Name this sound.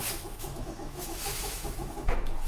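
straw rustling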